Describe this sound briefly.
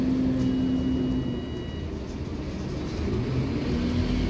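Scania N310UA articulated bus heard from inside the cabin while driving: a steady engine drone under road noise.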